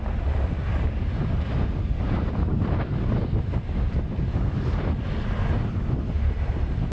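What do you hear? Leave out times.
BMW F800GS parallel-twin engine running under way on a gravel road, mixed with wind and road noise.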